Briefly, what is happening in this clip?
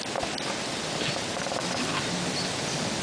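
A hedgehog snuffling and rustling through grass close by: scattered short, irregular clicks and ticks.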